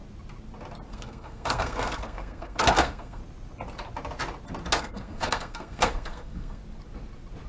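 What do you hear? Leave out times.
Scattered hard plastic clicks, knocks and rattles from a Bruder MAN toy fire engine's turntable ladder being raised and extended by hand.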